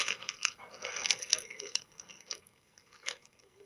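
Cats crunching dry kibble: a dense run of crunches for about two seconds, then a few scattered crunches.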